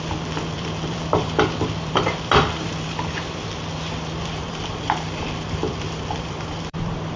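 Wooden spatula stirring and scraping spiced mashed-potato stuffing as it sautés in a nonstick pan, with a faint sizzle. A few sharp knocks of the spatula on the pan come through, the loudest about two and a half seconds in.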